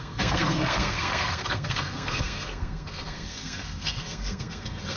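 A hand spreading and pressing expanded clay pebbles over potting soil in a plant pot: a gritty rustling and scraping, loudest in the first second, then quieter and scattered.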